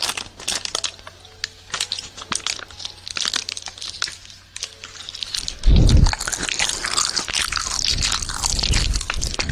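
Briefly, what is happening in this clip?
Close-up wet mouth sounds of ASMR ear licking: rapid wet clicks and smacks.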